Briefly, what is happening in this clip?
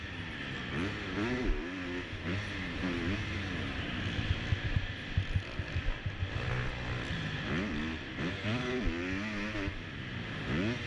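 Supercross motorcycle engine heard from a camera mounted on the bike, revving hard and dropping back over and over as it accelerates, shifts and rolls off around the track.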